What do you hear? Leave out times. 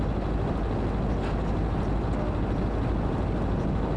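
Heavy potato-harvest machinery running steadily: a tractor's diesel engine and the rattling conveyors of a Dewulf potato field loader.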